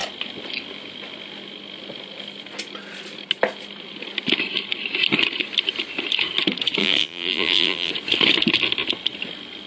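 A run of irregular light clicks and crackles, starting about four and a half seconds in and stopping shortly before the end, from handling close to the microphone as the camera is moved.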